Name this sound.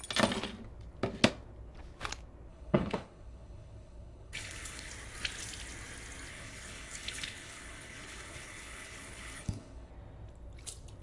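water tap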